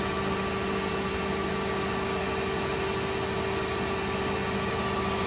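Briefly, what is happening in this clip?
Estarta 312 centerless grinding machine running under power.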